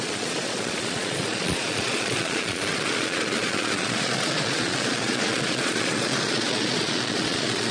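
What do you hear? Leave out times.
Waterfall in full flow after the monsoon: a steady, even rush of falling water.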